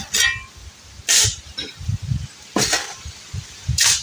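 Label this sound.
tool strikes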